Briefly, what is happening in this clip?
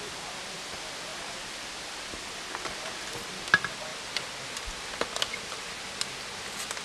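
Steady rushing of creek water.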